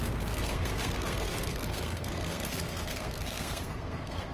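Clear plastic bag crinkling and rustling as the test lead wires inside it are handled, over a steady low hum. The crinkling thins out about three and a half seconds in.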